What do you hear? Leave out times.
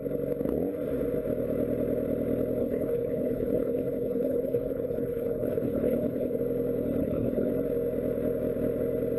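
Kawasaki Ninja ZX-10R SE's inline-four engine, muffled, heard from a camera mounted on the bike while it rides at fairly steady revs.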